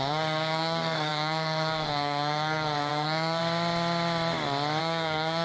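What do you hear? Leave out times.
Two-stroke chainsaw at full throttle ripping lengthwise along the grain of a hard log.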